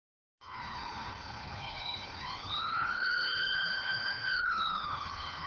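Emergency vehicle siren wailing through one slow cycle: the pitch falls, rises steeply about one and a half seconds in, holds, then falls again. It starts about half a second in and cuts off suddenly near the end.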